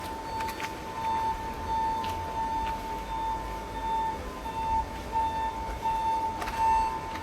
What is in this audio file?
Sound effects > Vehicles
alarm in the abandoned city
An explorer walks through an abandoned city while an alarm or signal sounds out of an empty building. The explorer stops and listens to the alarm. After the alarm stops, a bird chirps cautiously over the rising wind. Recorded with an iPhone and enhanced with BandLab. Originally a recording of a garbage truck backing up and then driving away.